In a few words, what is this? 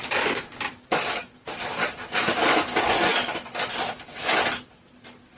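plastic bag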